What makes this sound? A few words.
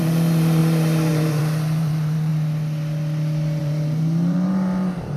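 outboard motor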